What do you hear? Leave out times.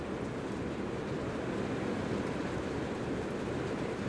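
Strong rain beating on a metal roof.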